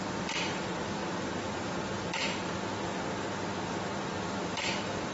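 Three short sharp clicks, spaced about two seconds apart, over a faint steady electrical hum.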